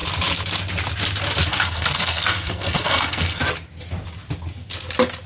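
Clear plastic wrapping bag rustling and crinkling as a mixer grinder's juicer jar is handled and pulled out of a cardboard box, dense for about four seconds and then dying down to a few light rustles.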